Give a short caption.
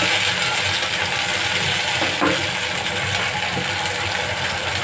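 Onion and spice paste with water bubbling and sizzling in a nonstick wok while a wooden spatula stirs it, with a couple of light knocks of the spatula on the pan.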